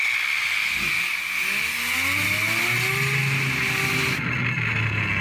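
Compressed air hissing loudly from an air blow gun as it blasts a fidget spinner, cutting off about four seconds in. Under the hiss the spinner's whine rises in pitch as it spins up, then holds steady and keeps whirring after the air stops.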